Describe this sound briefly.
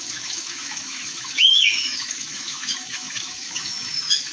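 Caged zebra finches calling.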